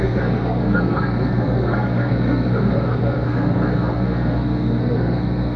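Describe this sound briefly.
Steady low hum of aquarium equipment, an air pump driving sponge filters and airstones, with indistinct voices talking in the background.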